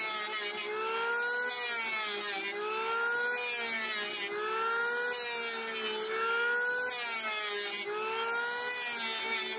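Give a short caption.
Electric woodworking power tool motor running under load.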